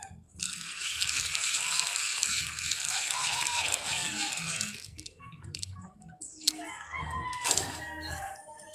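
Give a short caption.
A rooster crowing.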